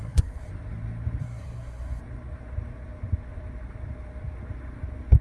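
Steady low rumble of the following boat's outboard motor running, with two short sharp knocks, one about half a second in and a louder one near the end.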